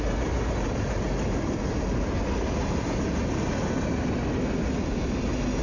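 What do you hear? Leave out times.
Freight cars of a CSX manifest train rolling past close by at speed, with a steady, loud noise of steel wheels on the rails.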